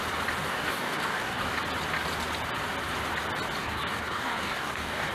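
Steady rain falling, an even hiss with the odd single drop ticking out above it.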